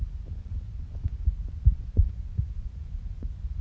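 Low, irregular thumps over a steady low rumble, with a few faint clicks: handling noise close to a phone microphone.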